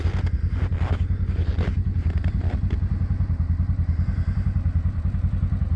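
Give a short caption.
Tracked side-by-side UTV engine idling with a steady low, rapid pulsing.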